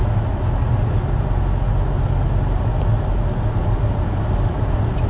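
Dodge Challenger ScatPack Widebody's 6.4-litre V8 and tyre noise heard from inside the cabin while cruising: a steady low rumble with no revving.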